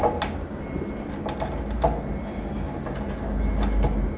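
A few light knocks and rustles as a metal washing machine capacitor and its wires are handled and set down on a table, over a steady low hum.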